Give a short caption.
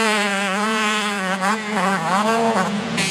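Supermini motocross bikes' engines revving hard, the pitch climbing and dropping again and again as riders work the throttle and shift over jumps, with a steadier engine drone underneath.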